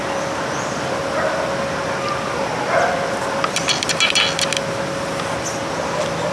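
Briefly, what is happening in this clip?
Birds calling in a garden at dawn.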